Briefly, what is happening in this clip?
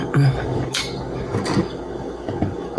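Close-up eating and drinking sounds: wet mouth sounds of chewing.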